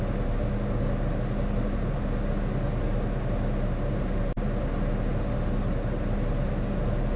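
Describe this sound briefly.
Diesel engine of a 20-tonne rough-terrain crane running steadily during a lift, heard from inside the operator's cab as a constant low hum.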